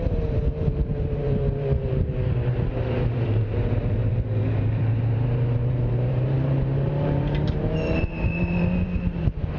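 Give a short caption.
Mazda MX-5's four-cylinder engine heard from the open-top cockpit under hard driving.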